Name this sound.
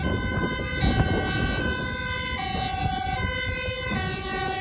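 siren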